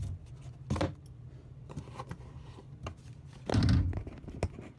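Handling clatter of metal Zippo lighters being picked through: a sharp click about half a second in, scattered small clicks, and a louder thump about three and a half seconds in.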